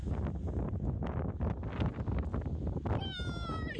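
Wind buffeting the microphone, with a single high squeal near the end lasting under a second and falling slightly in pitch.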